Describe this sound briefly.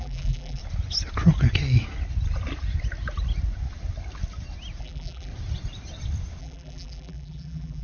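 A husky-type dog wading in a shallow lake, water sloshing and trickling around its legs.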